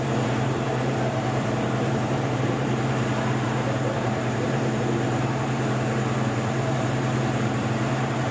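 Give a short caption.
Van de Graaff generator running, its electric motor and belt giving a steady, even hum.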